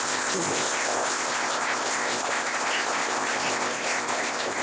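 Audience applauding: many people clapping their hands steadily.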